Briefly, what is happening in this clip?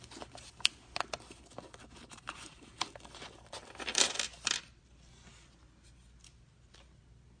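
Paper coin wrapper being torn off a roll of pennies.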